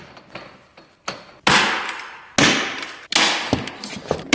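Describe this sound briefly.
A staple gun firing staples to fix metal external corner bead onto plasterboard: about six sharp shots at uneven intervals, each fading briefly in the bare room, with a few fainter clicks of handling before them.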